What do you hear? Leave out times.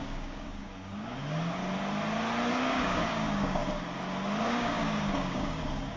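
C6 Corvette's V8 being revved in the garage, four blips of the throttle, each rising and falling back. A couple of sharp exhaust pops come as the revs drop.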